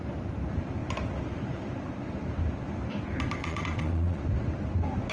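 A spoon clicking against a bowl and a glass baking dish while jelly is spread over a cake layer: a single click about a second in, a quick run of about six light, ringing clicks about three and a half seconds in, and another click near the end, over a steady low hum.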